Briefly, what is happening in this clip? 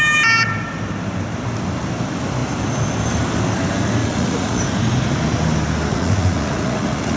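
Police motorcycles riding through city traffic with a two-tone siren.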